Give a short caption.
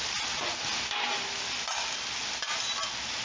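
Beef, red peppers and onions with teriyaki sauce sizzling steadily on a hot gas flat-top griddle.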